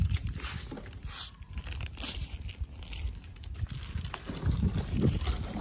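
Rustling and knocking as rubber car window weather strips and their plastic wrapping are handled, in short irregular strokes, over a low rumble of handling and wind on the phone's microphone.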